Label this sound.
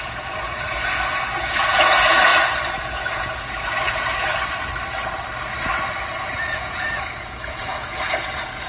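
waves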